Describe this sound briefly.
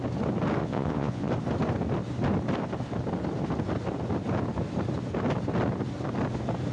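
Wind buffeting the microphone on a bus travelling at speed, over a steady low hum of the bus's engine and road noise.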